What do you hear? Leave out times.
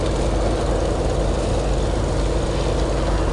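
Steady low outdoor background rumble.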